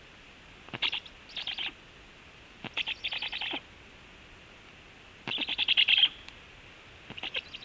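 Juvenile black storks on the nest calling in four short bursts of rapid, harsh pulsed notes. The third burst is the loudest.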